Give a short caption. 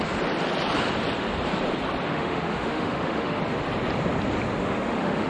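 Rushing whitewater of a river in high spate, heard up close from a kayak running the rapids, with wind noise on the microphone.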